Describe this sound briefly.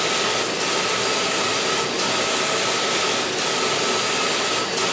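Wide-format inkjet printer printing: a steady mechanical whirring as the print head carriage sweeps back and forth.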